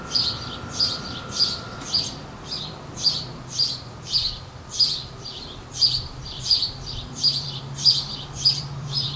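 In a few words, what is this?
sparrow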